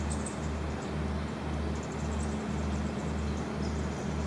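Steady outdoor noise with a low hum that pulses about twice a second, under faint, short, high chirps.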